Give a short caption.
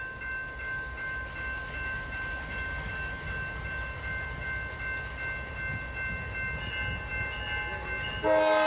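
Diesel freight locomotive rumbling slowly toward a grade crossing while the crossing bell rings steadily.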